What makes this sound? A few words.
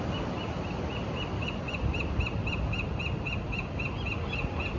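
bird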